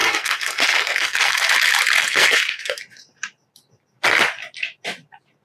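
Plastic packaging crinkling and rustling as it is handled, for about three seconds, followed by a short clatter about four and a half seconds in.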